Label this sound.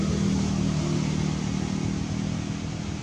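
engine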